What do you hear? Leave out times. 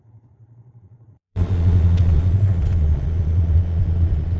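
Inside a semi-truck cab on the road: a steady low engine and road rumble.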